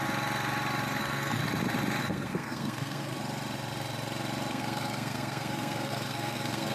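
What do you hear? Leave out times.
Kohler 25 hp gas engine running steadily, driving a small 25-cubic-foot feed mixer as it turns a load of hay.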